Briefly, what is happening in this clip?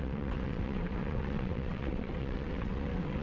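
Wind rushing over the camera microphone of a mountain bike ridden fast, over a steady rumble of the tyres rolling on the trail. The higher hiss thins out late on while the low rumble carries on.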